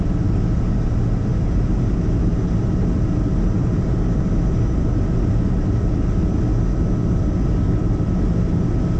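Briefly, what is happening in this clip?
Helicopter in flight, a loud, steady drone with a constant whine on top of a deep rumble.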